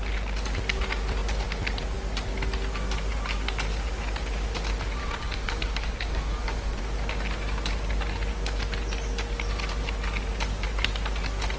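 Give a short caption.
Typing on a computer keyboard: a continuous run of quick, irregular key clicks over a steady low hum.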